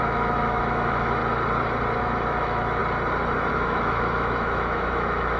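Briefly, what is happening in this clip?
Cub Cadet garden tractor's engine running at a steady speed.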